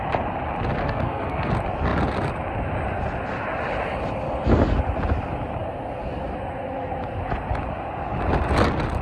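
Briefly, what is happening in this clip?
Steady noise of heavy freeway traffic, with tractor-trailers and cars passing below.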